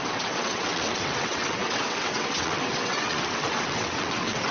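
Steady rain falling: an even hiss with scattered faint ticks.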